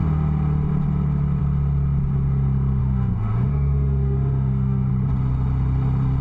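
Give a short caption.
Ducati Multistrada motorcycle engine under way, heard from a camera mounted on the bike.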